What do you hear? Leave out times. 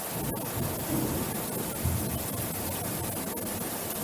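Heavy rain falling on an aluminium roof, an even, steady hiss.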